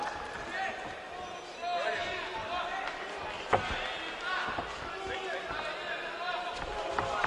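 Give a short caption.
Voices shouting in a boxing arena during a bout, with thuds of gloved punches landing.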